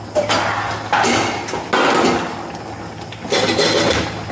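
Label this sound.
spatula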